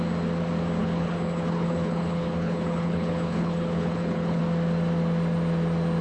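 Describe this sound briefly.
Turbocharged Detroit Diesel 4-53T two-stroke diesel running at a steady speed.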